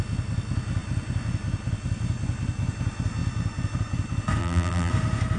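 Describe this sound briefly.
A 2016 Odes Assailant 800cc ATV's engine runs steadily.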